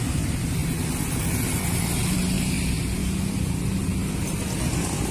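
Steady roadside traffic noise: a low engine hum from motor vehicles, strongest in the middle.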